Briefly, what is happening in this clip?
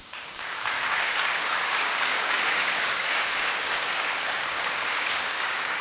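Audience applauding.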